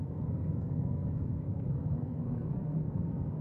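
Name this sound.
car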